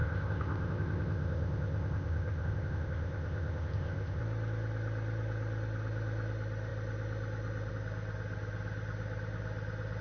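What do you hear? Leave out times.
Mercedes SL65 AMG's twin-turbo V12 idling steadily through the exhaust at its raised cold-start idle. The engine is fully cold after sitting overnight.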